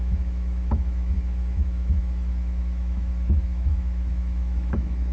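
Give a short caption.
Loud steady electrical hum with a low buzz and a row of steady overtones, broken by about ten sharp clicks at irregular intervals.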